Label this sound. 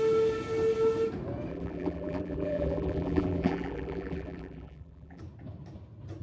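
steam locomotive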